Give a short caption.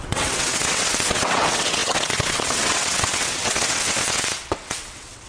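Weco Eruption fire-pot firework battery firing.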